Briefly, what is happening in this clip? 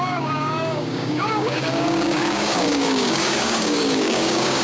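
A field of modified race cars running at speed around an oval, their engines overlapping.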